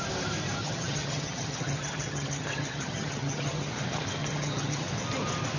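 Insect chirping: a high-pitched call pulsing evenly, about five pulses a second.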